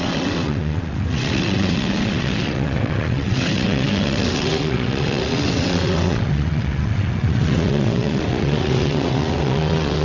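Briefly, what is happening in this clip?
Lifted mud trucks' engines revving up and down several times while driving and pulling in a mud pit.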